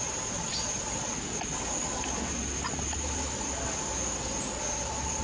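Steady high-pitched insect drone with a low rumble underneath, and a few short bird chirps scattered through the first half.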